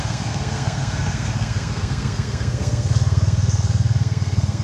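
A small engine idling steadily with a fast, even pulse, swelling louder about three seconds in and easing off near the end.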